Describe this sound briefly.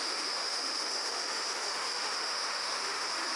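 A chorus of insects, crickets by the sound of it, trilling continuously as one high, rapidly pulsing note over a steady background hiss.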